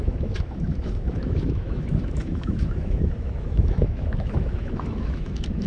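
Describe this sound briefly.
Wind buffeting the microphone: a steady low rumble, with a few faint scattered clicks.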